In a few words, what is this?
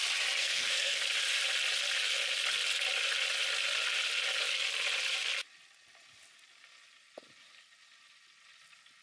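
frying food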